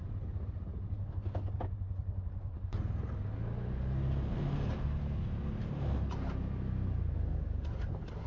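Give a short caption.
Can-Am Defender HD7 side-by-side's engine running under load while it pushes a steel snow plow blade through snow, its note rising and falling. A few sharp knocks and scrapes come from the blade.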